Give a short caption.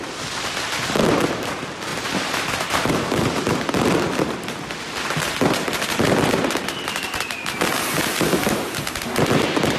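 Firecrackers and aerial fireworks going off in a dense, continuous crackle.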